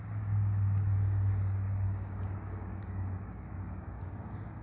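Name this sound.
crickets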